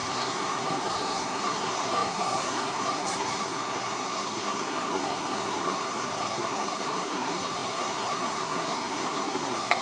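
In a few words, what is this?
file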